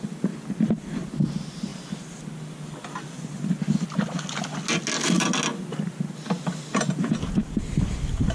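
Baitcasting fishing reel being cranked while reeling in a hooked bass: scattered gear clicks, then a quick dense run of clicks about four and a half seconds in. A low rumble comes in near the end.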